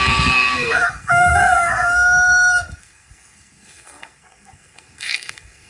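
A rooster crowing once, a loud cock-a-doodle-doo about three seconds long whose first part drops in pitch before a long held final note. A short sharp sound follows about four and a half seconds in.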